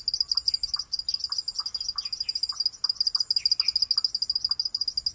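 Insects trilling steadily in fast, even pulses, with a thin high whine above them and faint soft ticks underneath. It cuts off suddenly just before the end.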